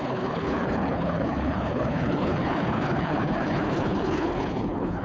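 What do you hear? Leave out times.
Road traffic.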